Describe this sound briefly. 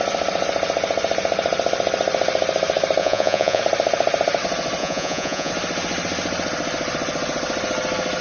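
Small single-cylinder diesel engine driving a ferry's long-shaft propeller, running at a steady fast chug.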